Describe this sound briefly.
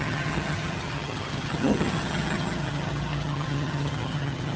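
Road traffic going by: a Suzuki APV van passes.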